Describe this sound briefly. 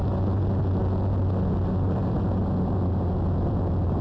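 Blade QX2 AP quadcopter's electric motors and propellers whirring loud and close, heard from the drone's own onboard camera, under a noisy rush of air.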